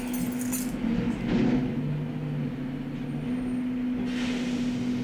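A heavy vehicle's engine running, a steady low drone with a short hiss about four seconds in, loud enough to be noticed indoors.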